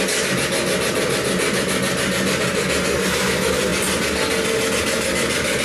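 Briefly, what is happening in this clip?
Spirit box sweeping through radio stations: steady hissing static chopped by a fast, even pulse.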